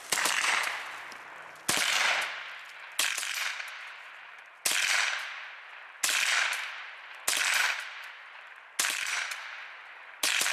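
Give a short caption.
.22 rimfire rifles firing a string of about a dozen shots at uneven intervals, each crack trailing off in a long fading echo.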